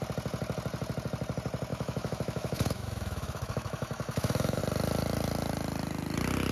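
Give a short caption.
Coleman CT200U-EX mini bike's modified single-cylinder engine running close by, warm after a start.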